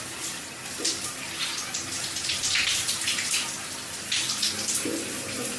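Water running from a tap and splashing, a steady hiss broken by irregular splashes.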